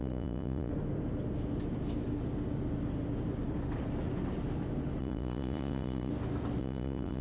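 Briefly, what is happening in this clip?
Heavy equipment engine running steadily at an even speed, with a strong constant hum and a few faint knocks and clatters.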